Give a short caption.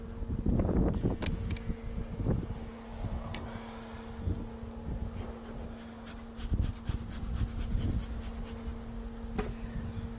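A strong honeybee colony in an open hive, buzzing as one steady hum with its overtone. Underneath are low wind rumble on the microphone and scattered knocks and scrapes of a metal hive tool against wooden frames.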